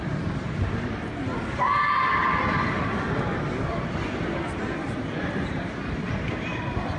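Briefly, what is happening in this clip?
A karate kata kiai.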